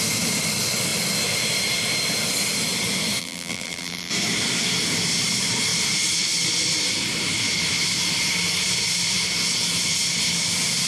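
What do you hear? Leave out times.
F-16 fighter jets taxiing, each single turbofan engine at taxi power making a steady high-pitched whine over a constant rumble.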